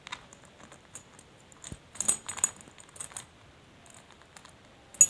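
Bunches of metal keys clinking and jangling as an Alexandrine parakeet picks at them with its beak: scattered light metallic clinks in short clusters, with the sharpest clink about half a second before the end.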